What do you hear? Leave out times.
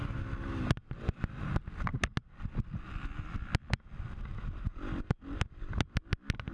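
Motocross dirt bike engine revving hard, its pitch climbing and falling over and over as the rider works the throttle and shifts through the gears around the track. A heavy wind rumble sits on the microphone underneath.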